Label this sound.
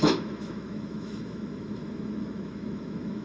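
casino chips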